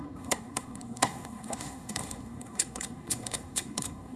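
A series of faint, irregular clicks and taps, about a dozen over a few seconds, with a low steady hum beneath.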